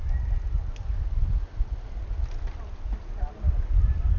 Langel Binnenwasser, Köln, Deutschland - Sonntags in der Sonne / Sunday in the sun
Sonntags bei 20 ° C und Sonne, einer der ersten schönen Frühlingstage.
Am Totarm des Rheins, dem sogenannten "Binnenwasser".
Die meisten Geräusche bewegen sich hinter mir vorbei.
Vögel, ein Knall, Stimmen, ein Auto, ein Motorrad und ein Flugzeug.
Sundays at 20 ° C (68 F) and sun, one of the first beautiful spring days.
Sitting at a dead water of the Rhine, the so-called "Binnenwasser".
Most sounds passed behind me.
Birds, a bang, voices, a car, a motorcycle and an airplane.
Cologne, Germany, 9 March 2014, ~16:00